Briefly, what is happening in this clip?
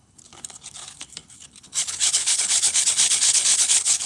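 A peeled apple being grated by hand on a metal grater.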